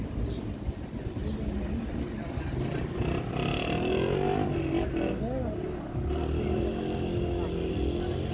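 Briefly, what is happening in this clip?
A car driving slowly, its engine and road noise heard as a steady rumble from inside the cabin.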